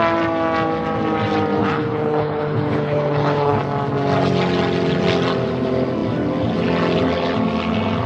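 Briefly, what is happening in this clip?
Pitts S-1S aerobatic biplane's piston engine and propeller droning steadily.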